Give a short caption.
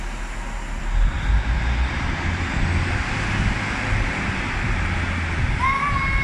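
Northern Class 156 diesel multiple unit pulling out.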